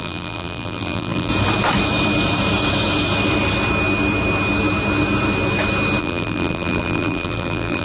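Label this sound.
nail drill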